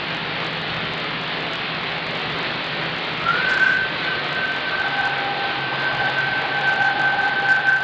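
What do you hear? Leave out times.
Radio receiver hiss.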